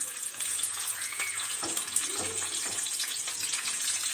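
Sliced onions sizzling and crackling in hot oil in a pan as they are dropped in and stirred with a spatula: the start of sautéing. The sizzle starts as the onions go in and then holds steady.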